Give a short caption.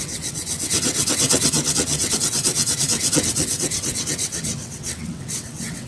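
Blue coloured pencil shading on colouring-book paper: a faint, steady scratchy rubbing of quick back-and-forth strokes.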